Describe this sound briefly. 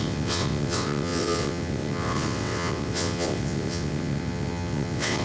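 Steady low hum of a quiet room, with a few faint sharp clicks and short rustles scattered through it.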